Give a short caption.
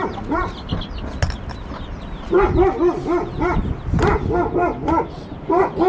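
A dog yelping and whining in quick runs of short cries, with a few sharp knocks of stones being handled.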